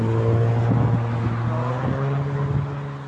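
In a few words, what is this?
car engine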